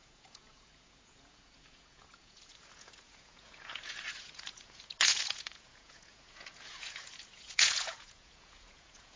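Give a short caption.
Hands splashing and sloshing water in a shallow, rocky stream pool: a series of separate splashes.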